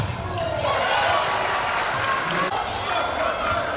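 Live basketball game sound in a gym: a ball bouncing on the hardwood court amid a steady din of crowd voices.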